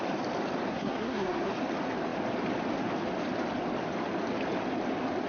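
Steady rush of a fast mountain river flowing past the bank, an even hiss of water with no distinct events.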